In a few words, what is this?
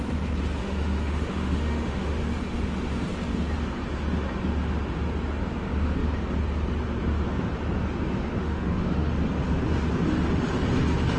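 passenger train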